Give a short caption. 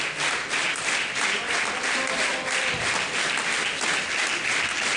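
Audience applauding steadily.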